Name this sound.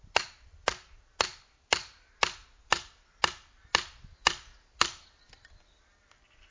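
mallet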